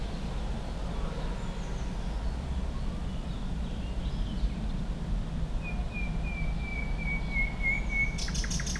in the fields direction Chorzów, allotment garden, a nightingale, a chuckoo, wind and various anthropogenic sounds of unclear origin
(Sony PCM D50, DPA4060)
22 May 2019, 09:50